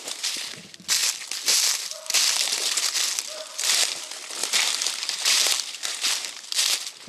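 Footsteps crunching through dry leaves and brush at a steady walking pace, a little more than one crunch a second, as someone pushes through thick undergrowth.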